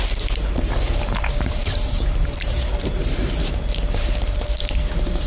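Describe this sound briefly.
Long fingernails tapping and drumming on a hard floor close to the microphone: a dense run of quick, irregular clicks, with wet mouth clicks mixed in. A faint steady hum sits underneath.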